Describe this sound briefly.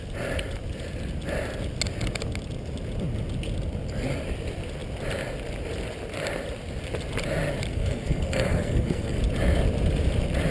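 Cyclocross bicycle ridden fast over grass and dirt: a steady low rumble of tyres on rough ground mixed with wind on the microphone, with scattered clicks and rattles from the bike.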